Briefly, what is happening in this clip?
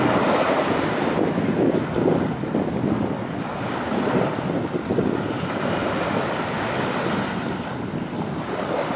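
Sea waves breaking on a beach again and again.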